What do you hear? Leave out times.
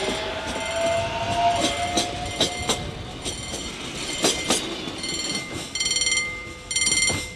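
A level crossing warning bell rings in an even, repeating pattern while an electric multiple unit passes on the rails.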